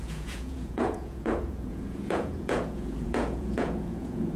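A marker tapped against a whiteboard: seven short, sharp taps at an uneven pace, the marker moving along a line of writing.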